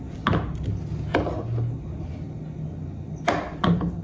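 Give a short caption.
A series of about seven sharp knocks and taps at uneven intervals, from kitchen utensils and the pan being handled on a work surface, over a low steady hum.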